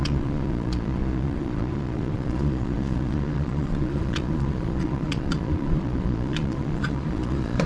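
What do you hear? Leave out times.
A steady low drone throughout. Over it come scattered light clicks and taps of wiring connectors and test-probe tips being handled in a vehicle door.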